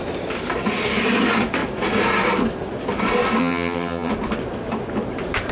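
Plastic base of a table fan scraping and rubbing on a wooden tabletop as the fan is turned around by hand, in a few swells during the first half, followed by a couple of light clicks near the end.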